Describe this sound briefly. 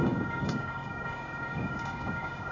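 Railroad grade-crossing warning bells ringing steadily as the crossing gates lower for an approaching freight train.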